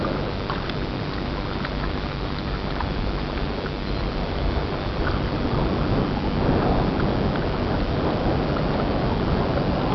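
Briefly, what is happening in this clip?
Steady wind buffeting the microphone over choppy, wind-rippled lake water, with faint small splashing ticks of the water scattered through it.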